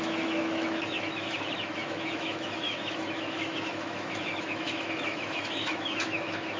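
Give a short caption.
A flock of young chicks peeping continuously, many short falling chirps overlapping, over a steady hum.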